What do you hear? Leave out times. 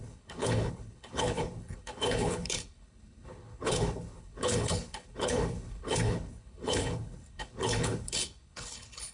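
Guillotine paper cutter cutting through paper cards.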